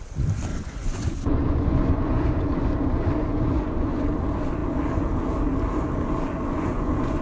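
Wind rushing over the camera microphone and the steady drone of knobby mountain-bike tyres rolling fast on a paved path. It cuts in abruptly about a second in, after a quieter stretch on a forest trail.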